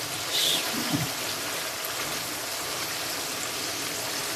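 Chicken livers sizzling in masala in a frying pan while a spatula stirs them, a steady frying hiss with a brief louder stir about half a second in. They are being briefly sautéed (bhuna) in the masala.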